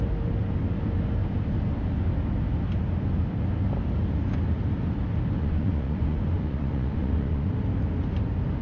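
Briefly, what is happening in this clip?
Airbus A320 cabin noise at a window seat: a steady low rumble of the engines and airflow.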